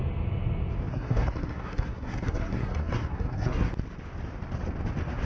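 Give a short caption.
Wind buffeting an outdoor microphone over a steady low rumble, rising and falling in gusts.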